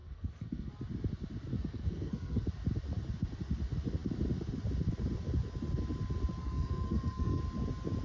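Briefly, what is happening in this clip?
A 6-inch Airflo desk fan and a 9-inch Challenge high-velocity desk fan being switched on at low speed. A couple of switch clicks come first.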